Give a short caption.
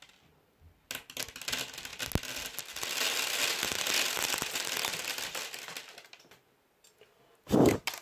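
A few scattered clicks.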